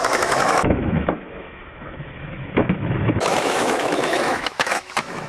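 Skateboard wheels rolling on rough pavement, with a few sharp clacks of the board a little after four seconds in.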